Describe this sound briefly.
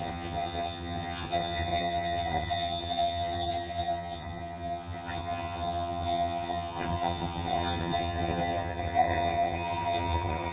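Many sheep bells clanking and ringing together from a large flock of sheep on the move, several bell tones overlapping and fading in and out.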